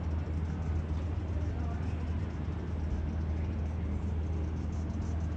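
Steady low rumble of harbour ambience, with faint voices in the distance.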